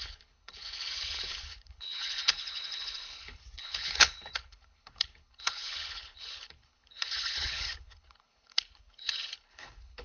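DeWalt 20V MAX cordless driver spinning a 1/4-inch drill bit through a plastic panel in about six short bursts of high motor whine, with sharp clicks and knocks between them.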